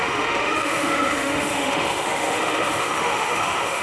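An engine idling steadily with a constant low hum.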